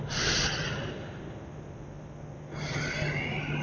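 A man's slow, deep breathing, faint: one long breath as it begins and another from about three seconds in, over a low steady hum.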